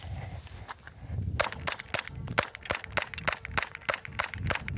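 Suppressed 9mm pistol fired in a rapid, even string, about three shots a second, starting about one and a half seconds in.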